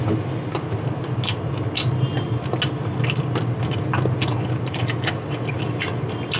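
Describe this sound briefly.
A person chewing and biting into a crispy fried chicken burger up close, with many short crunching clicks over a steady low hum.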